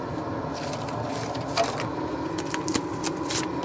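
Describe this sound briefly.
Rummaging through tools and supplies: scattered light clicks and knocks of objects being moved and handled, with the rustle of a sanding-sheet pack, over a steady low hum.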